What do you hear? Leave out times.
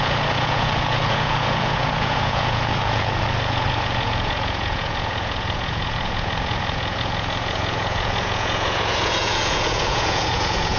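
Gyroplane's two-cylinder Polaris ATV engine conversion running with its pusher propeller turning.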